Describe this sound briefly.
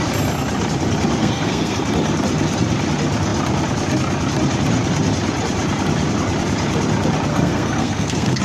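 Engine-driven drum concrete mixer running steadily as it mixes a batch of concrete.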